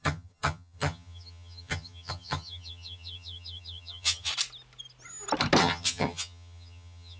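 Knocking on a wooden panelled door in quick groups of raps. Then, with a louder clatter, the metal bolt at the top of the door is drawn back and the door is pulled open. Small birds chirp faintly behind.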